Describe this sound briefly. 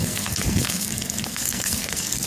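Meat-free fillets frying in hot oil in a small metal pan over a wood fire.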